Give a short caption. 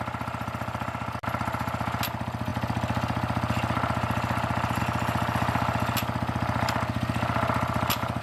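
A small engine running steadily with an even, fast pulse, with a few sharp metal clicks from hand tools on the shaft fittings.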